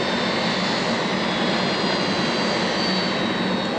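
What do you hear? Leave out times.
Airbus A319's jet engines spooling down at the gate, a steady rumble under high whines that fall slowly in pitch as the engines wind down after shutdown.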